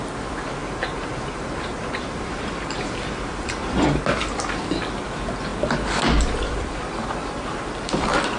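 A metal spoon knocking and scraping against a plastic container while scooping a soft dessert: a few sharp clicks, the loudest a little past the middle, with softer scraping between.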